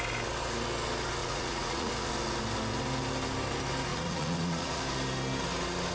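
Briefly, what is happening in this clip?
A power tool working wood, its cutting noise coming and going as the tool is pressed to the work and eased off.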